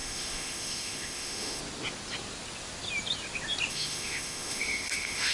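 Small birds chirping in short scattered calls over quiet outdoor background noise, with one sharp click about four and a half seconds in, followed by a brief hiss.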